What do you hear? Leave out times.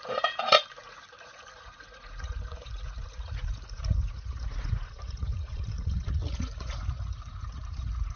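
Water from a garden hose running into a metal cooking pot as it is filled and rinsed, with knocks and clanks of the pot being handled.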